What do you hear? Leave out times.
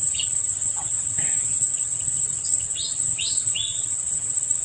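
Insects trilling steadily in a continuous high-pitched drone.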